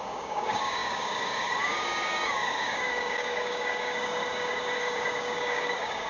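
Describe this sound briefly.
Homemade electric jet engine's centrifugal compressor, spun by a brushless electric motor, running with a steady rush of air and a whine.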